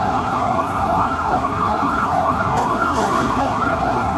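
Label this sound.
siren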